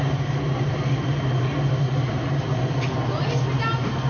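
Electric potter's wheel running with a steady low motor hum as it spins wet clay being centred by hand.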